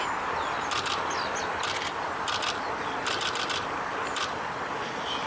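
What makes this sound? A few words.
bird bathing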